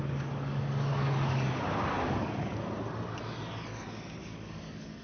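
A motor vehicle driving past on the road, its engine and tyre noise swelling to a peak about one and a half seconds in and then fading away.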